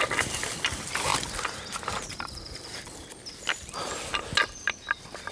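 Scattered clicks and light knocks of a wooden pulley block and its webbing sling being handled while the pulley is fitted to a strap round a tree trunk.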